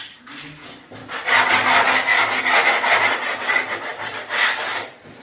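Rapid rubbing strokes on a laminate-covered wooden door panel. They start about a second in and ease off near the end.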